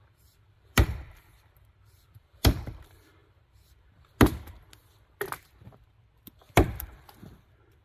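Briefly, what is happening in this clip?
Axe chopping into a standing tree trunk.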